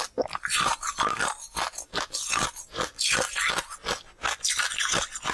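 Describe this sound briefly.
Ice coated in green powder being bitten and chewed up close: many sharp crunches in quick succession, mixed with chewing.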